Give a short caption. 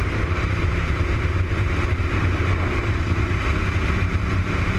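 Honda RC51's 999 cc V-twin engine running at speed on track, heard over heavy wind rush on the bike-mounted camera's microphone.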